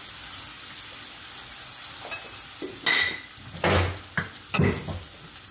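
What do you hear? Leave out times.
Salmon fillet frying in oil with garlic in a pan: a faint, steady sizzle.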